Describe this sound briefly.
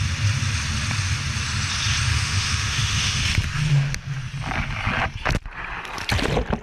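Steady rush of skis running fast over snow, with wind on the pole-mounted GoPro's microphone.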